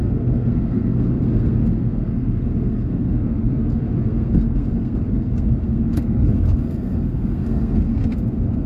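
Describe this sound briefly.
A car driving along a road.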